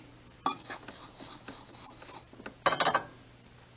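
Small tools and parts handled on a workbench: scratchy scraping and rubbing from about a second in, then a louder clatter near three seconds.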